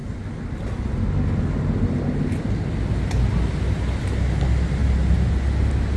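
Low, steady rumble of city traffic, a little stronger in the second half.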